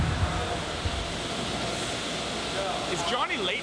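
Steady rushing noise of woodshop machinery and dust-collection blowers running.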